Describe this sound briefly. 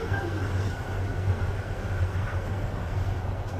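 Train running along the track, heard from on board: a steady low rumble with scattered sharp clicks.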